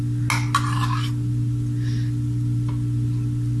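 A metal spoon clinks twice against a cup while scooping milk foam, two short ringing taps about half a second in, over a steady low hum.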